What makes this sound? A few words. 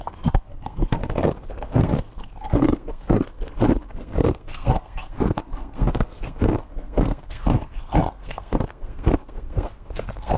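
ice chewing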